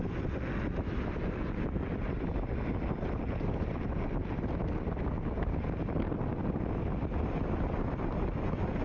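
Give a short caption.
Wind buffeting an action camera's microphone as an electric scooter is ridden at speed, a steady low rush.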